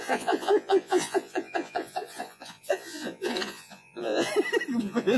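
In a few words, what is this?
human voice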